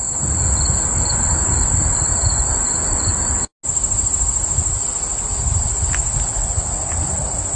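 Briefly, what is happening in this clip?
Steady high-pitched chorus of summer field insects, an unbroken shrill trill, over a low rumble.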